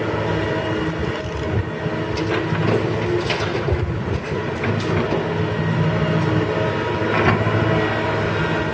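Komatsu PC150 excavator's diesel engine running steadily under hydraulic load while the machine swings and dumps. Several sharp clatters around the middle, and another near the end, as dirt and rock drop from the bucket into the steel dump truck bed.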